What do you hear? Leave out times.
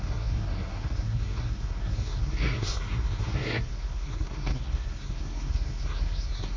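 Outdoor lakeside ambience: a steady low rumble under small birds singing.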